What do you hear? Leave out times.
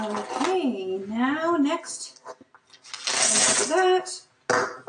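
Cheddar fish-shaped crackers pouring from their bag into a measuring cup: a long, dense patter of small crackers with bag rustle.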